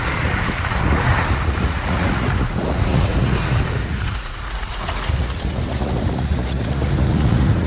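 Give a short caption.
Wind buffeting an action camera's microphone while skiing downhill, mixed with skis hissing and scraping over packed snow. The noise rises and falls throughout.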